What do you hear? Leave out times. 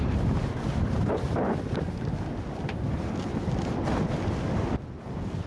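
Wind rushing over the camera microphone while skiing downhill, with skis hissing and scraping through snow in louder surges as the skier turns.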